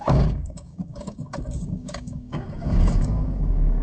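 Renault Clio started with the ignition key: the keys hanging from the ignition jangle and the engine fires with a loud start about a third of a second in, then idles steadily. It gets louder from about three seconds in.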